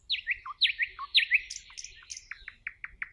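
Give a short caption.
Nightingale singing: a run of varied phrases of rapid clicking trills, clear whistled notes and harsh buzzing rattles, with short pauses between phrases.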